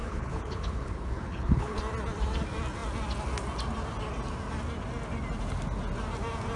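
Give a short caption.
Bees buzzing in flight: a steady, slightly wavering wing hum.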